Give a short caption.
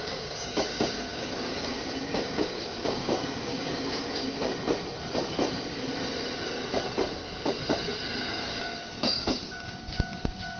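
Four-car JR E217 series electric train passing, its wheels clicking over rail joints and points in an uneven string as the cars go by. A level-crossing warning bell rings as a steady tone.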